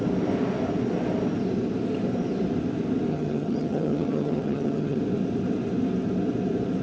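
Steady background noise of a busy classroom: students' voices chattering over a constant room rumble.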